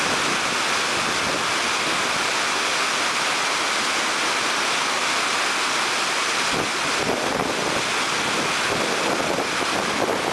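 Loud, steady rush of white water pouring over a river weir and churning in the stopper wave below it.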